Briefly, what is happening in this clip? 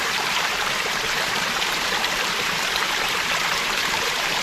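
Stream running.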